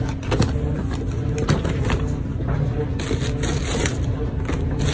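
Hands rummaging through a bin of pet supplies: small clicks and knocks of bottles, tubes and a cardboard box being moved, with plastic packaging crinkling from about three seconds in.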